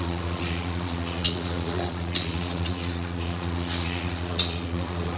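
Wooden spatula stirring thick tomato masala frying in a metal kadai, scraping against the pan with a few sharp scrapes and knocks, over a soft sizzle. A steady low hum runs beneath.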